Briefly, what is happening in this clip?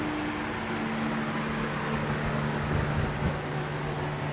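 Box fan in a window running.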